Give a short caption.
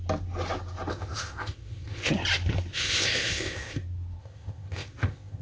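A vinyl LP and its paper record sleeves being handled: scattered light taps and rustles.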